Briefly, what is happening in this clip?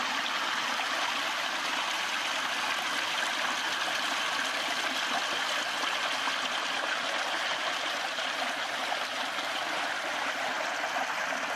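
Small stream of water spilling from a corrugated metal culvert pipe and running over rocks: a steady rushing splash.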